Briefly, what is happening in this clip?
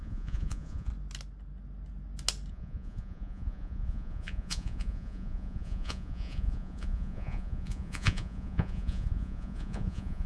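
Small irregular clicks and taps of hand tools and parts during the disassembly of a MacBook Pro, over a steady low hum.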